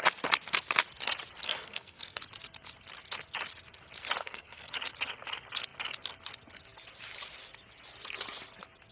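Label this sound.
scraping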